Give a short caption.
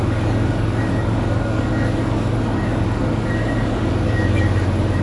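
Construction-site ambience: a steady low drone of heavy machinery engines.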